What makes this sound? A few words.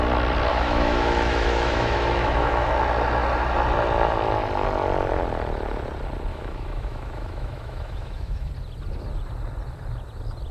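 light aircraft engine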